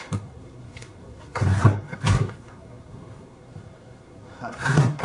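Plastic support bracket knocking and scraping as it is worked off the lower tabs of a stock intercooler. There is a short knock, then two louder clunks about one and a half seconds in, and another pair near the end.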